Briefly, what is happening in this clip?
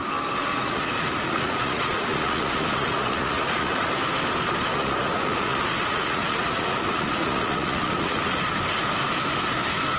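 A motor vehicle on the road, with loud steady wind and road noise.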